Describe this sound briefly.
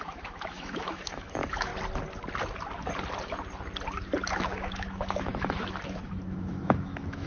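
Double-bladed kayak paddle dipping and splashing in rhythm, water dripping off the blades beside an inflatable kayak. A steady low drone of a distant helicopter runs underneath through most of it.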